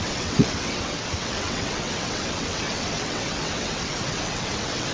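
Steady, even hiss with one short knock just over half a second in and a fainter one a little later.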